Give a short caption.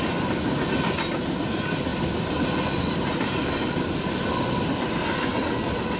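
Freight train of gondolas and covered hopper cars rolling past at speed: a steady rumble of wheels on rail, with faint high squealing tones from the wheels running through it.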